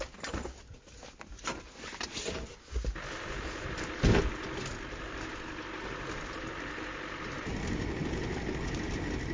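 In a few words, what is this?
truck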